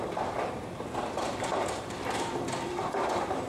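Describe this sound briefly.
An empty metal two-wheeled hand truck clattering and rattling as it is pulled over cobblestones, mixed with footsteps on the paving.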